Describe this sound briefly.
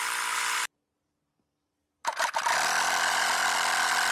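Portable 12-volt tyre inflator, a small electric piston air compressor, running steadily as it pumps up a tyre, its gauge pressure rising.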